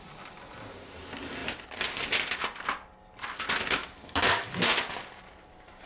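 Thin protective plastic film being peeled off a glass 3D-printer build plate, crackling in rough rapid clicks. There is a short lull partway through, and the two loudest crackles come near the end.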